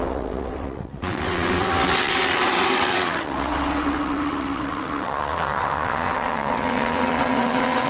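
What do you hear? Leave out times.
Sport motorcycle engines running hard as bikes pass through bends one after another.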